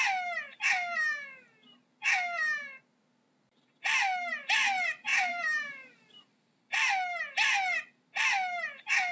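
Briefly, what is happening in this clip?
Jackal yelping: a long series of short, high calls, each dropping sharply in pitch, given in quick bursts of three to five with short pauses between.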